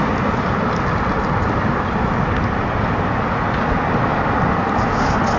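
Steady road traffic noise at a city intersection: cars passing make an even hiss with no distinct events.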